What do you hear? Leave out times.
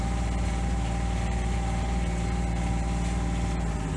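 Vehicle engine running steadily, heard from inside the cab while driving along a rough off-road track.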